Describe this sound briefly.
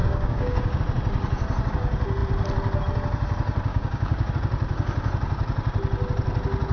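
Royal Enfield Himalayan 450's single-cylinder engine running steadily under way, its firing pulses loud under a steady rush of wind and road noise.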